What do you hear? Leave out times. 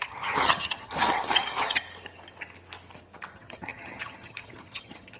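Close-up eating sounds of a man chewing braised pork hock and rice: wet chewing and lip smacks with many small mouth clicks.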